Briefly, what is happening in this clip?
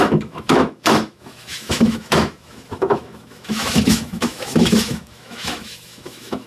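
Irregular hollow knocks and clunks of a molded plastic two-step stool being set down and pressed together during assembly.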